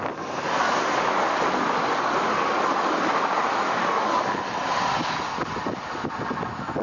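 Class 222 Meridian diesel multiple unit passing at speed close by: a loud rush of wheel, rail and engine noise that swells about a second in and eases off after about five seconds. Wind buffets the microphone.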